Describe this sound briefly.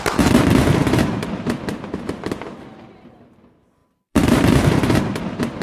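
Fireworks bursting and crackling.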